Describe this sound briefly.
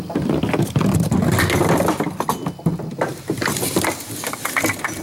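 A string pinsetter hauls small wooden bowling pins up by their strings.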